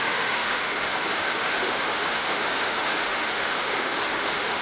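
Steady light rain, an even hiss with a few faint drop ticks late on.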